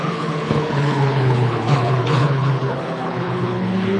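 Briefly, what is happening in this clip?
Citroën C3 R5 rally car's 1.6-litre turbocharged four-cylinder engine, revving hard as the car accelerates and slows through corners, its pitch falling and rising.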